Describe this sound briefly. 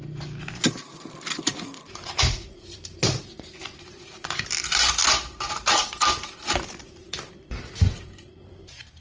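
Hands taking apart a broken 6-inch loudspeaker.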